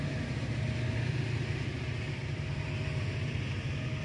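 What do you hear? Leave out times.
CSX freight train passing at close range.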